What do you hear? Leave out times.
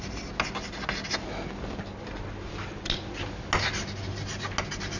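Chalk writing on a chalkboard: faint scratching broken by sharp, irregular taps as the chalk strikes the board, about nine in all. A faint steady hum lies underneath.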